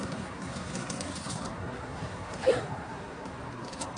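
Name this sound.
outdoor ambience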